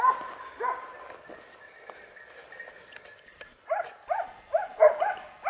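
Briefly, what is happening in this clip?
Hunting dogs barking as they chase a wild boar.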